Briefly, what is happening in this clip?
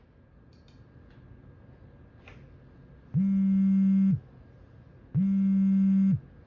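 A buzzy telephone ringing tone.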